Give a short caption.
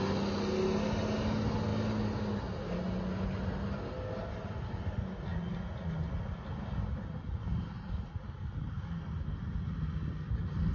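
Volvo A25D articulated dump truck's diesel engine running as the truck drives, engine speed rising and falling several times.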